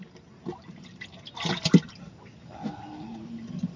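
Water splashing and sloshing in a boat's fish hold as a hand reaches in to grab a caught toman (snakehead fish), with the loudest splash a little under two seconds in.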